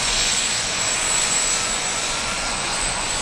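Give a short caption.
AgustaWestland AW139 twin-turbine helicopter running steadily, a high turbine whine over broad engine and rotor noise.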